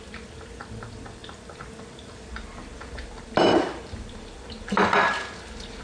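A glass measuring jug set down on a stone worktop with a sharp clink that rings briefly, about three and a half seconds in. About a second and a half later comes a second, doubled clink of hard kitchenware, with faint small ticks before the first.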